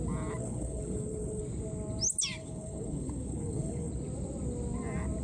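Steady high-pitched drone of insects in wet vegetation. A little over two seconds in, one short, shrill call sweeps sharply down in pitch, the loudest sound, with a few faint chirps around it.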